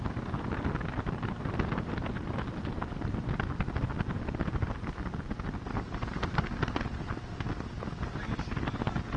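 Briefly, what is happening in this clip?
Solaria 250 motorboat running at speed.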